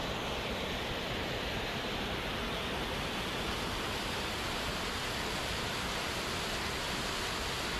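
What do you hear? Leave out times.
Steady, even rush of flowing or falling water, unchanging throughout.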